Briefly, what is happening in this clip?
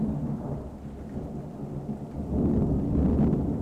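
Rolling thunder from a thunderstorm.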